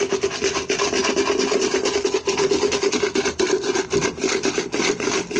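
Can of chips being shaken by hand, the chips rattling inside in a rapid, continuous rasping rattle.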